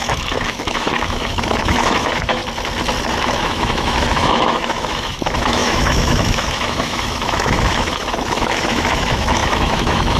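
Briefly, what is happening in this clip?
Mountain bike with a suspension fork riding fast down a rocky dirt trail: tyres grinding over loose stones and gravel, with a constant rattle of sharp clicks and knocks from the bike bouncing over rocks.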